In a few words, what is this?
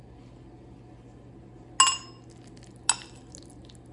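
fork and bowl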